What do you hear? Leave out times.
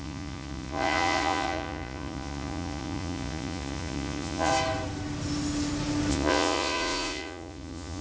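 Horn of the lead Union Pacific GE AC4400CW diesel locomotive sounding the grade-crossing signal: long, long, short, long.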